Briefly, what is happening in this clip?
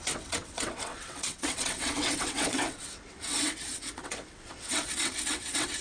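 Bench chisel paring softwood, shaving the floor of a halving-joint notch flat with many quick scraping strokes and small clicks, with a couple of short pauses. The chisel is not as sharp as it could be.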